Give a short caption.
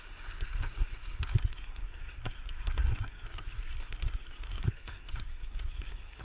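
Wheels rolling fast downhill over a rough paved footpath: a steady low rumble full of small knocks from bumps and joints.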